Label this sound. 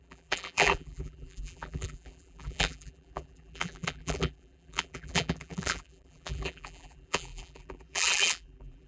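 impact driver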